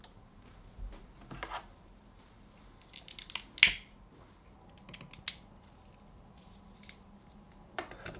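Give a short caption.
Small objects being handled on a desk.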